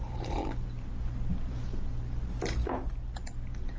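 Pause in a recorded talk: room tone with a steady low electrical hum and a few faint clicks and short noises.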